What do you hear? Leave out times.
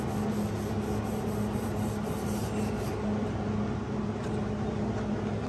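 Steady low mechanical hum of shop machinery.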